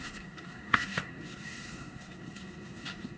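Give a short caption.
Card stock being folded and creased by hand: paper rustling and rubbing.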